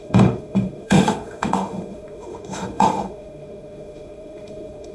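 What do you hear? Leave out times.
A metal cake server knocking and scraping against a plastic dish while a portion of pudding is cut loose and lifted out: about seven sharp clicks and knocks.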